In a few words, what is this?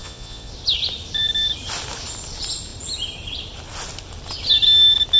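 pinpointer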